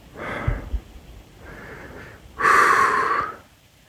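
A person breathing out: a faint breath about half a second in, then a longer, louder exhale near the three-second mark lasting about a second.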